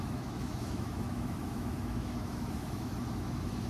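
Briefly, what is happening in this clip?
Steady drone of a restaurant kitchen's exhaust hood fan running over the grill line, with a low hum. A few light clicks of metal tongs against the grill sound over it.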